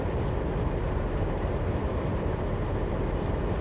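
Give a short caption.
Several Alco diesel-electric locomotives of the NSW 44 and 48 classes idling together, their engines chortling in a steady, continuous mix.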